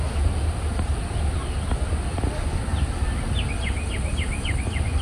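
Low, steady outdoor background rumble. From about halfway through, a small songbird gives a rapid series of short, high, falling chirps, about four a second.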